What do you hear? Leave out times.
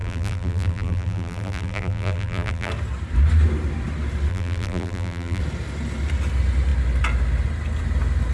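A motor vehicle engine idling, a steady low rumble.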